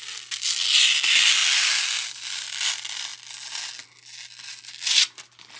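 Clear protective plastic film being peeled by hand off a PC case's tempered-glass panel, a long tearing peel loudest a second or two in, then crinkling as the film comes free, with a brief sharp crackle about four and a half seconds in.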